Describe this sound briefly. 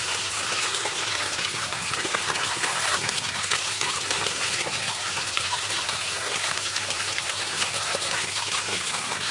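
Water swirling and draining down the hole of a whirlpool, a steady rushing and splashing, with a steady low hum beneath it.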